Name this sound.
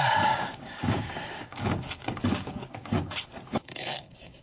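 breathing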